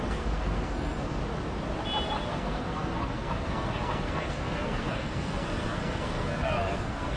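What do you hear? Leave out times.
City street traffic noise.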